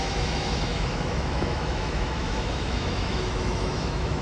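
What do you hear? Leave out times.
Jet airliner engines running.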